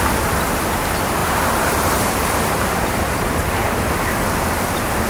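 Ocean surf washing in a steady rushing hiss that swells and eases slowly.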